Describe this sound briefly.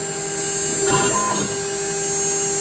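Mini CNC engraving machine cutting a copper seal: a steady whine from the running spindle.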